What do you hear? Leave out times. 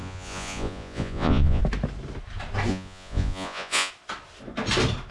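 Tools being handled and pulled off shelves in a small wooden shed: a string of knocks, clunks and rattles.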